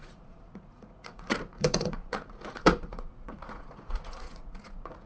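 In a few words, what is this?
shrink wrap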